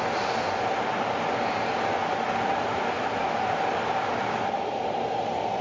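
Steady, unchanging noise with a strong hum in the middle register, like a fan or ventilation running.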